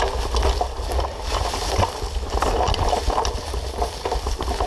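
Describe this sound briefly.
Mountain bike ridden over forest singletrack: the tyres run over leaf litter and twigs while the bike rattles and clicks over bumps, with a steady low rumble of wind on the camera microphone.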